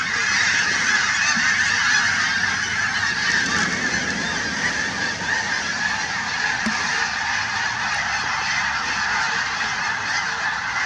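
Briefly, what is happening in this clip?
A very large flock of snow geese in flight, calling all at once in a dense, unbroken chorus of honks.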